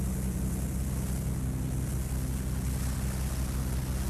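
Tour boat's engine running steadily while underway: a loud, even low drone with a steady rushing hiss of wind and water over it.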